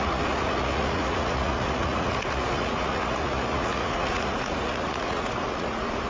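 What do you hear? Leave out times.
Strong tropical-storm wind rushing through palm fronds and trees as a steady noise that slowly eases, with a faint low hum underneath.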